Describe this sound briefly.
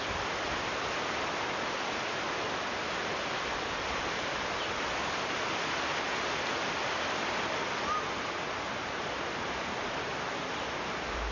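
Fast-flowing floodwater rushing steadily, with low gusts of wind buffeting the microphone now and then.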